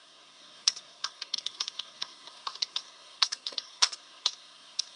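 Computer keyboard typing: irregular single keystrokes in quick runs, with a pause of under a second near the start.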